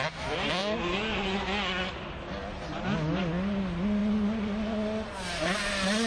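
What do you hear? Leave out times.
Motocross dirt bike engines revving on the track, the pitch rising and falling with throttle and gear changes.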